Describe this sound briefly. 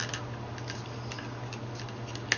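Light clicks and taps of a collectible Wonder Woman figure being handled and pushed at its display stand.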